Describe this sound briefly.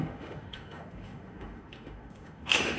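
Crisp fried pani puri shells crackling close to the microphone as they are cracked open with the fingers and eaten, with small clicks and taps.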